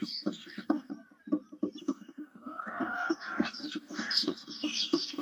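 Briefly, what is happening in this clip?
Chickens clucking in a quick run of short low clucks.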